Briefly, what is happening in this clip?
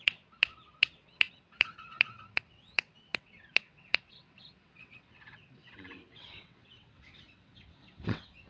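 Caged songbird calling.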